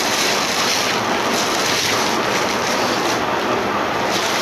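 Clear plastic bubble wrap rustling and crinkling as it is pulled off a replacement TV power-supply board by hand, with one sharper crackle about two seconds in.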